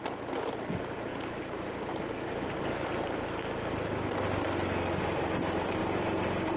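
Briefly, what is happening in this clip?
A motor vehicle engine runs steadily under wind noise on the microphone.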